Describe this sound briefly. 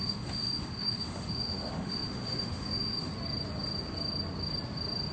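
Crickets chirping in a steady high trill of evenly repeated pulses, with a fainter steady tone and a low hum underneath.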